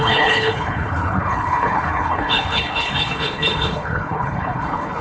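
Traffic on a flooded road: vehicles driving through standing water, a steady low rumble mixed with water noise. About two seconds in, a high tone sounds for about a second and a half.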